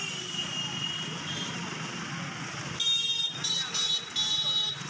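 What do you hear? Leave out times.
Many voices talking at once against steady outdoor noise.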